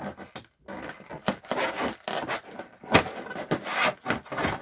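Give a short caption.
Thin clear plastic packaging crackling and scraping as a headset is worked out of its moulded tray by hand.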